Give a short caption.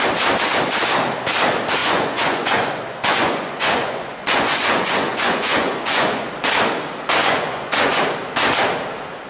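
Small-arms fire from several shooters with pistols and rifles.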